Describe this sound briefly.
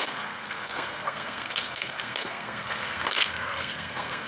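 Broccoli leaves and stalks rustling and crackling as hands work through the plant: an irregular run of sharp, crisp crackles, about nine of them.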